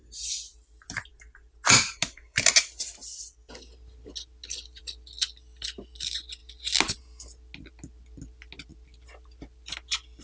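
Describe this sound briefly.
Suction cup and plastic pry pick working the adhesive-held plastic back plate off a smartphone.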